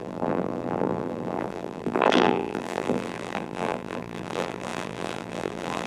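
A wooden board being slid and repositioned on a table saw's table against the fence and miter gauge, with one sharp knock that rings briefly about two and a half seconds in, followed by a few lighter clicks.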